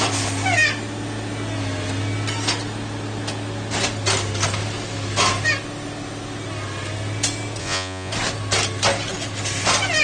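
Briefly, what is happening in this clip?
Diesel engines of railway track-maintenance machines running steadily.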